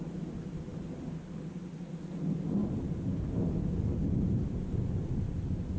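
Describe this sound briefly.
Thunder rumbling over the steady hiss of rain.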